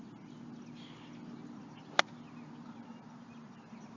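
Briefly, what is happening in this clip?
Two golf shots, each a sharp click of the clubhead striking the ball.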